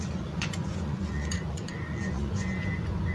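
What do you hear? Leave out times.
Small metal clicks and clinks as an angle grinder's gear head is taken apart by hand, its bearing box lifted off and the spiral bevel gear handled.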